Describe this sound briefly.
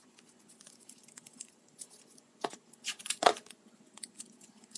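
Blue painter's masking tape being pulled off the roll, torn and handled: scattered crackles and short tearing sounds.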